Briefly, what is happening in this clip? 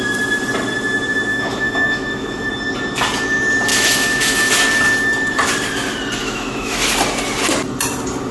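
A metal spoon clicking and scraping against a plastic tub and a small frying pan.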